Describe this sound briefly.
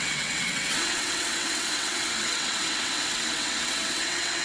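Power drill spinning a rubber decal eraser wheel against car paint to strip old sticker residue.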